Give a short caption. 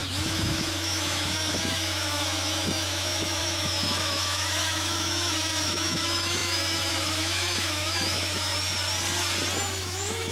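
Parrot Anafi quadcopter's propellers and motors whining in flight. The pitch holds mostly steady but swoops up and down as the drone manoeuvres.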